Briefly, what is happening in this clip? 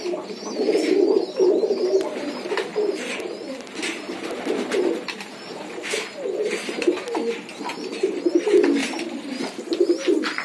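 A flock of domestic pigeons cooing continuously, many low coos overlapping with no break.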